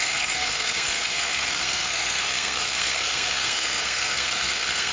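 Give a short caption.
A hand file scrapes in a few even strokes across a small steel crescent clamped in a vise.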